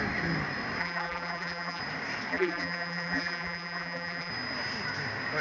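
Steady rush of wind over the onboard camera microphone of a Slingshot reverse-bungee ride capsule in flight, with a couple of brief faint vocal sounds from the riders in the middle and a voice starting near the end.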